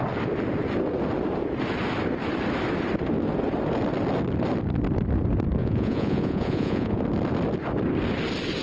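Heavy wind rushing over a microphone held outside a moving car at road speed, a steady loud roar with the car's road noise beneath it.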